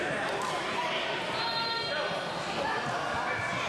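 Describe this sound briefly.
Indistinct talking of several people in a large, echoing gymnasium, with a few light thumps.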